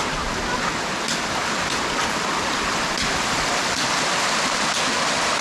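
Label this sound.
chopping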